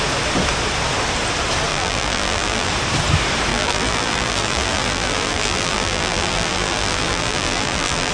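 Steady, even outdoor background hiss with a single soft thump about three seconds in.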